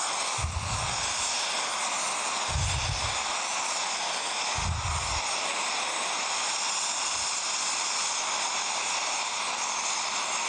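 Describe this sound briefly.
Oxy-fuel torch flame burning with a steady, even hiss as it heats a cast iron plate for bronze brazing.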